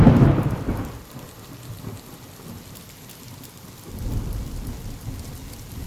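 A deep rumble that starts loud and dies away over about a second and a half, then a second, quieter rumble a few seconds later.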